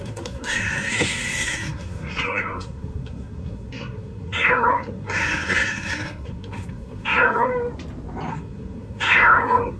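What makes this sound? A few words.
cat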